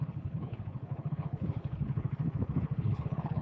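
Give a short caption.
An engine idling steadily, with a fast, even chugging pulse.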